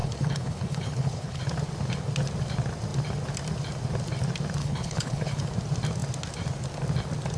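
Wood fire crackling: a steady low rumble with scattered, irregular sharp pops and snaps.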